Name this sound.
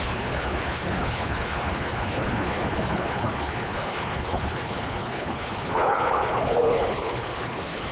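animal call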